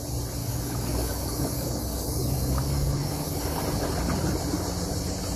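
Steady outdoor ambience: high, continuous insect chirring over a low rumble on the microphone.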